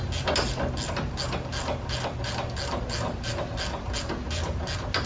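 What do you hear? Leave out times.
Hand ratchet clicking in quick, even strokes as it tightens the 17 mm self-locking nut on the top of a sway bar end link.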